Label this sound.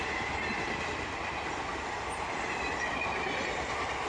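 train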